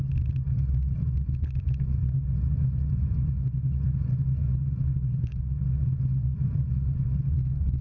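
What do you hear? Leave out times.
Steady low rumble of travel along a road, wind and rolling noise, with a few faint ticks and clicks.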